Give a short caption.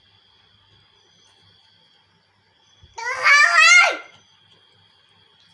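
A baby's high-pitched squeals.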